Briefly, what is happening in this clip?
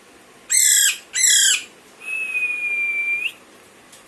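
Young Alexandrine parakeet calling.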